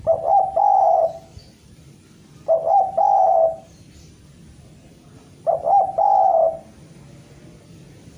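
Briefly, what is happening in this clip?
Spotted dove cooing.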